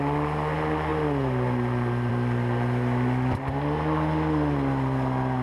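Water-jet outboard motor of a Solar 420 jet inflatable boat running under load in shallow rapids, heard from aboard; its pitch rises and falls twice, with a brief break about three and a half seconds in.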